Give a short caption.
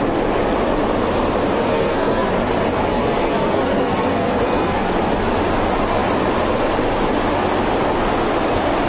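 RS-25 liquid-hydrogen/liquid-oxygen rocket engine, the former Space Shuttle Main Engine, firing at full run on a static test stand: a loud, steady, unbroken rush of noise with no change in pitch or level.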